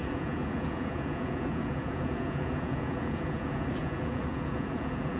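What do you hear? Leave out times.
Steady jet engine and airflow noise inside an Airbus A320's cabin at a window seat in flight: a loud, even rumble with a few faint, steady whining tones above it.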